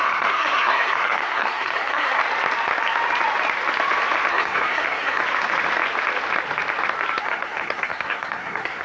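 A large crowd applauding in a gymnasium, the clapping thinning out near the end.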